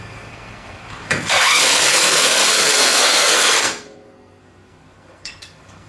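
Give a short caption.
A few sharp metal knocks as a monotube shock absorber is fitted up through a truck's front coil spring.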